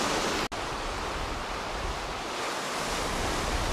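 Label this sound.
surf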